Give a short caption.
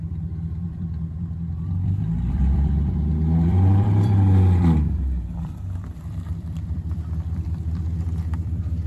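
BMW E39 540i's 4.4-litre V8, warmed up, idling steadily.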